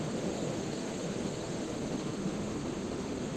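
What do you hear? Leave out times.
Fast mountain stream rushing white over boulders below a bamboo footbridge.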